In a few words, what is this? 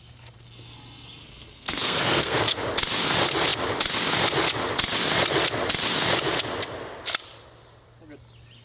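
gunshot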